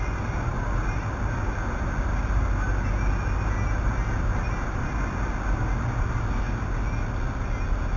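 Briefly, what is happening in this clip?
Steady road and engine noise heard from inside a car's cabin while it drives at highway speed. It is an even, unbroken noise, heaviest in the low end.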